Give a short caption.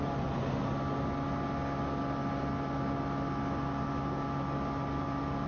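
A small airplane's engine and propeller drone, heard from inside the cabin during a landing approach over snow.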